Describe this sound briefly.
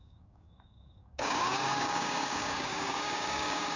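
Portland 14-inch electric chainsaw.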